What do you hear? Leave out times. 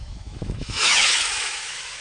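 A 4 oz bottle rocket.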